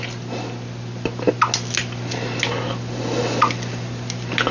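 Barbecue sauce squelching out of a plastic squeeze bottle into a measuring spoon and being tipped into a stainless steel saucepan, with a few sharp clicks and taps scattered through, over a steady low hum.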